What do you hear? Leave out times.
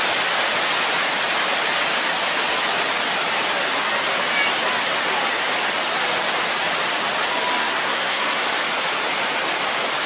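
A 30 m waterfall and the stream cascading below it, rushing steadily as an even hiss of falling water.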